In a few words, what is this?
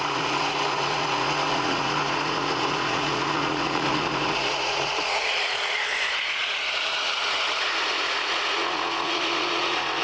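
jigsaw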